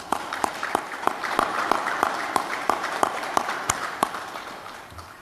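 Small audience applauding: one pair of hands clapping sharply and evenly about three times a second over softer scattered clapping, dying away about four and a half seconds in.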